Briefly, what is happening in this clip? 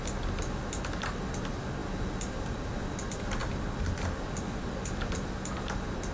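Scattered, irregular clicks of a computer mouse and keyboard being worked, over a steady background hiss.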